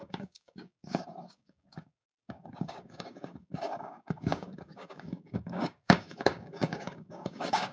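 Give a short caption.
Plastic packaging being unpacked by hand: crinkling and tearing in irregular bursts, mixed with sharp clicks and knocks of items handled on cardboard.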